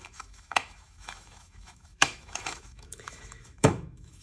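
Paper scraps rustling and crinkling as hands sort through a pile of collage paper, with three sharp snaps among the rustle, the loudest near the end with a dull knock on the table under it.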